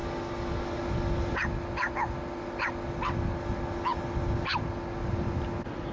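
A dog barking in short, sharp barks, about seven times, over a steady low hum.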